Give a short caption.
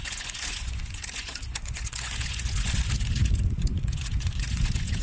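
Hail falling hard: a dense crackle of countless small ice pellets striking a wet, flat surface.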